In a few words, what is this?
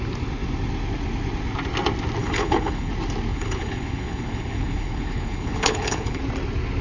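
excavator engine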